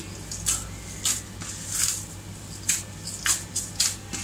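Soft wheat-flour (atta) dough being kneaded by hand in a stainless steel bowl, pushed and punched with the knuckles in repeated squishing strokes about twice a second. A steady low hum runs underneath.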